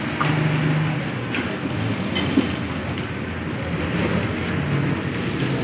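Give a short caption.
Parathas and egg frying in oil on a large flat griddle, a steady sizzle, with a few light clicks of metal tongs and scraper against the griddle.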